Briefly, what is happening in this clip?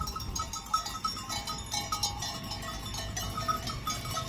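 Livestock bells on a walking flock of sheep and goats, jingling continuously.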